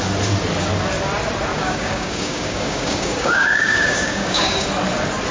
a recording with zoom am7 ms 120 microphone of a busy train station